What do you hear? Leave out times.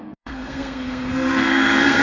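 Rally cars' engines running hard at high revs on a special stage.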